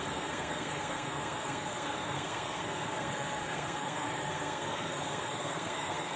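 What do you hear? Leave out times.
Steady mechanical drone of background machinery with a faint high whine on top.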